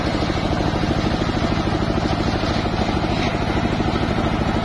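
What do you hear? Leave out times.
Homemade engine-driven circular sawbench running steadily while its large blade rips a jowar log lengthwise.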